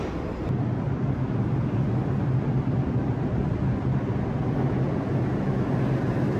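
New York City subway train pulling into the station: a loud, steady rumble with a low motor hum that sets in about a second in.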